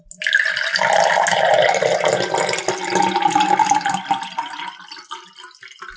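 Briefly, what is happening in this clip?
Liquid pouring, full of small crackles, with a pitch that rises slightly as it goes.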